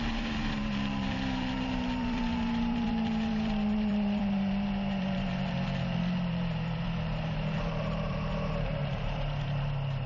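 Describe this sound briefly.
Aprilia Tuono V4 1100 Factory's V4 engine heard from onboard, its revs falling slowly and steadily as the bike rolls off the throttle.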